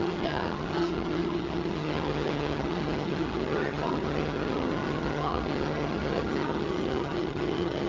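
Inside a 2011 Gillig Advantage transit bus, the drivetrain runs with a steady whine over a low road rumble. The whine climbs about three seconds in and drops back near the end, following the bus's speed.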